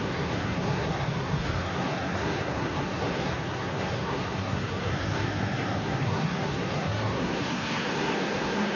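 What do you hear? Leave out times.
Large engine-driven trailer-mounted wood chipper running steadily under load as it shreds logs, with a steady rush of chips over the engine.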